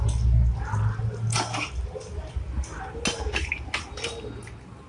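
Spatula scraping and clicking against a metal kadai as thick curry gravy is scooped out, with wet squelches of the gravy. A low rumble of handling noise in the first two seconds.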